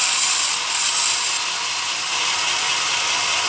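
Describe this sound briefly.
Log band sawmill running and cutting lengthwise through a young pine log, with a steady high hiss and rattle from the blade and carriage.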